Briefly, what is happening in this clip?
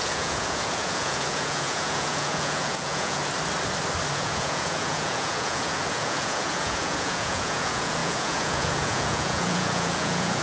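Heavy monsoon rain pouring down steadily, a dense even hiss on trees and roofs.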